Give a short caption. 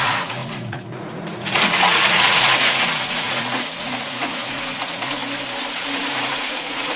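Coins pouring in a stream into a metal box of coins.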